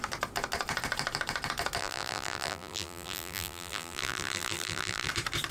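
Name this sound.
keyboard stabilizer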